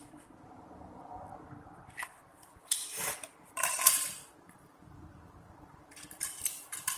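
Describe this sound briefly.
Small plastic Lego pieces and minifigures clicking and rattling as they are handled and picked from a loose pile on a hard tiled floor, in three short clusters of clatter with a few single clicks between.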